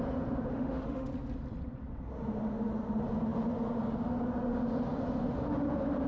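Cars crossing the bridge overhead, their tyres humming on the open steel grid deck: a steady droning hum over a low rumble that changes pitch and swells again about two seconds in as the next vehicle crosses.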